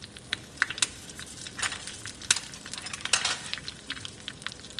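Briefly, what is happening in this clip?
Cashews, curry leaves and cumin seeds frying in hot gingelly (sesame) oil in a small pan. The oil sizzles steadily with frequent sharp pops and crackles.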